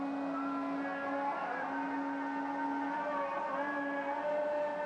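Islamic call to prayer (adhan) chanted over mosque loudspeakers: long held, slightly wavering notes, with more than one voice sounding at once at different pitches.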